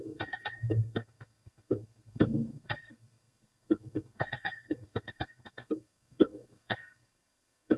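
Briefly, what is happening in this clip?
Recorded hand drums playing the chiftetelli rhythm.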